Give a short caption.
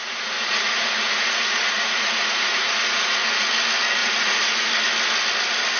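Benchtop power sander's motor running steadily while a pine whirligig wing is pressed against the abrasive in three stretches of rasping hiss.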